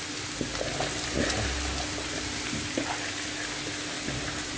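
Low, steady sizzle of onions frying in oil in a pan, with a few soft ticks and rustles as handfuls of shredded cabbage drop onto them.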